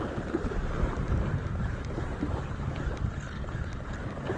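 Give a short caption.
Steady wind buffeting the microphone, with surf washing on the beach.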